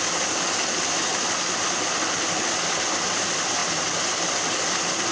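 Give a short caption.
Small waterfall pouring over rocks into a pool, a steady unbroken rush of falling and splashing water.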